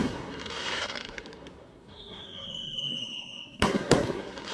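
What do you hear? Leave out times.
Aerial firework shells bursting at a distance, about twenty booms, each trailing off in a rolling echo.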